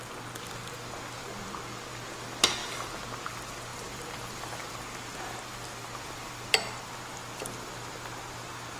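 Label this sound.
utensils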